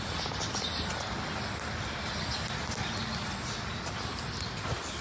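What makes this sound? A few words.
outdoor ambience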